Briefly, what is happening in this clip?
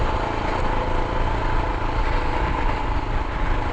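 Royal Enfield Himalayan's single-cylinder engine running steadily while the motorcycle is ridden.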